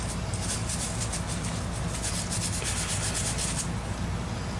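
Bronze cleaning brush scrubbing in rapid strokes over the feed ramp and lug area of a Ruger SR9c pistol barrel, bristles scratching on steel to loosen carbon residue; the scrubbing stops about four seconds in.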